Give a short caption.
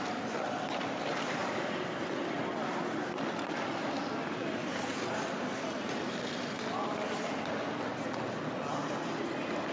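Indistinct voices in an ice rink, with a few sharp knocks.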